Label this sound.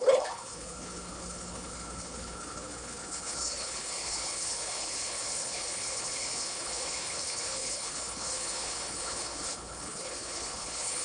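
power tool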